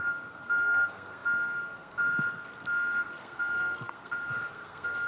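Backup alarm on heavy snow-removal equipment reversing: a single-pitch beep repeating evenly, about three beeps every two seconds.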